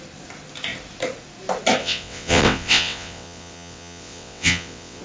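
Kinetic sand being crumbled and squeezed between fingers: a scattered run of soft, short crunches, the loudest a little before two and a half seconds in and a last one near five seconds.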